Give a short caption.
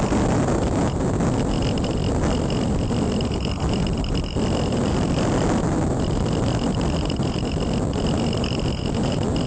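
Airflow rushing and buffeting over the onboard camera's microphone on a Multiplex Cularis model glider in flight. The rush is steady and loud, with a faint high whine that comes and goes.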